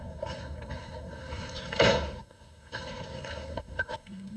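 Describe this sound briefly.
Kitchen handling sounds as vegetables are tipped into a bowl for salad: soft rustling and light clicks.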